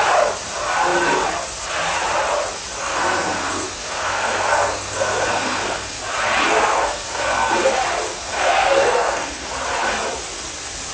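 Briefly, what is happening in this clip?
Floor squeegee pushed in repeated strokes across a soaked, soapy rug, pressing the water out.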